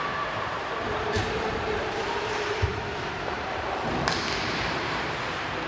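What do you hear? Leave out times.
Live ice hockey play in a near-empty rink.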